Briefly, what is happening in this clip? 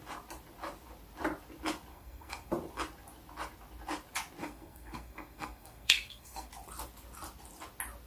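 A person chewing and crunching raw salad vegetables close to the microphone, with irregular crisp crunches.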